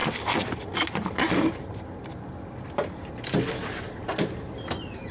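Handling noise: scattered clicks, knocks and rubs as the recording phone is moved and propped in place over the engine bay.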